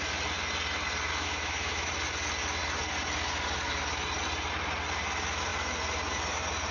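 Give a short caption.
Vertical band sawmill running and cutting a trembesi (rain tree) log: a steady machine drone with a low hum that holds evenly throughout.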